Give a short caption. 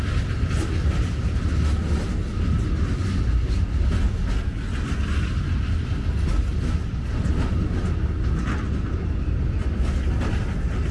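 Container freight train wagons rolling past at close range: a steady, loud rumble of wheels on rail with faint clicks running through it.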